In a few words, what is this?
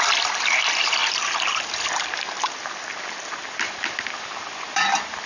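water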